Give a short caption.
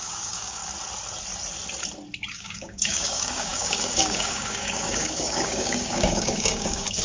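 Tap water running into a stainless steel bowl while hands rub and rinse cut moringa pod pieces, with splashing.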